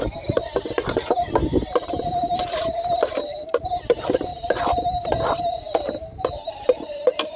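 Metal ladle stirring thick food in a metal cooking pot over a wood fire, clinking and scraping against the pot's sides and bottom in a run of irregular sharp clicks, a few each second.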